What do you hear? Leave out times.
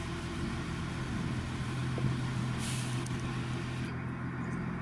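ZiL-131 fire truck's engine running steadily at low revs as the truck moves slowly.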